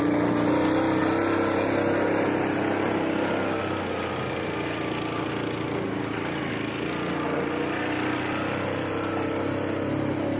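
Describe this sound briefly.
Small utility vehicle's engine running as it drives off, a steady hum that fades slowly.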